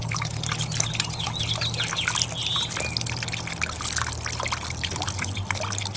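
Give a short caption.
Water trickling and dripping steadily from a garden fountain into its basin.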